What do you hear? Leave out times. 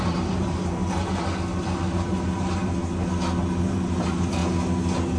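A steady, loud low mechanical drone with a constant hum, like a running engine or motor, with a few light metallic clinks over it.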